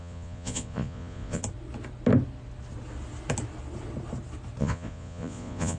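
Scattered clicks on a laptop keyboard, several in quick pairs, about one a second, with a fuller knock a little over two seconds in.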